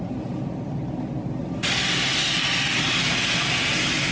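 A spray bottle misting water onto hair: one continuous spray with a steady hiss, starting suddenly about one and a half seconds in and cutting off sharply about two and a half seconds later.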